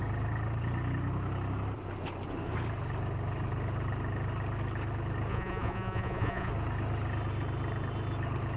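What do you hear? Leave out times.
Tractor's diesel engine running steadily while the tractor is driven along a dirt road.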